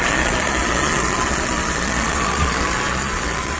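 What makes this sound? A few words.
vehicle engine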